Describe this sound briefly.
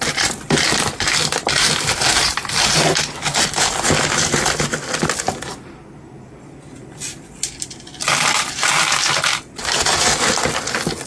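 Irregular rustling and crinkling with scattered sharp knocks, from hands handling houseplants and their pots.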